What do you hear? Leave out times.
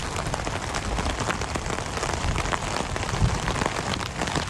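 Hail and rain hitting a tent's fabric in a thunderstorm, a dense, steady patter of countless small hits.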